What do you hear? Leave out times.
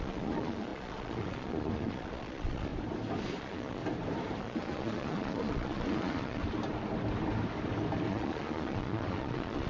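Millstream water rushing and splashing through a water wheel in a steady loud roar, with irregular low thumps.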